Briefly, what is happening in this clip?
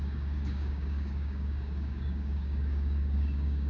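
A steady low rumble.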